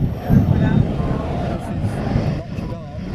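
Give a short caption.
City street background: a steady traffic rumble with people's voices mixed in.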